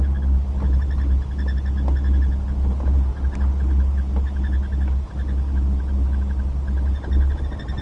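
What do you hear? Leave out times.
Riding a Doppelmayr chairlift: a steady low rumble of wind and chair motion, with a faint high whine from the running lift.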